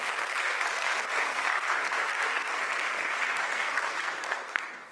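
Audience applauding steadily, then dying away about four and a half seconds in.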